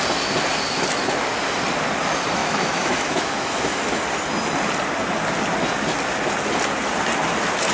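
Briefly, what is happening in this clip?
Steady outdoor waterside ambience: an even hiss of wind and lapping water, with no single sound standing out.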